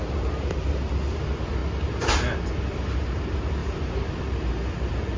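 Steady low rumble of an LIRR C3 bi-level commuter train running along the track, heard from inside the coach. There is a brief hiss about two seconds in, and the rumble grows louder near the end.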